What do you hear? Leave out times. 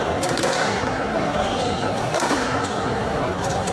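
Squash rally.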